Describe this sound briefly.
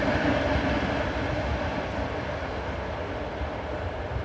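Freight train hauled by TasRail diesel locomotive 2011, its engine and rolling bulk cement wagons fading steadily as the train moves away.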